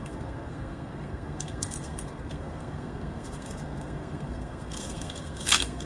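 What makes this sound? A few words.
plant handling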